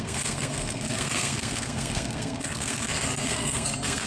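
A plastic deli bag rustling softly as a stack of thick-sliced pepperoni is pulled out of it, over a steady low hum.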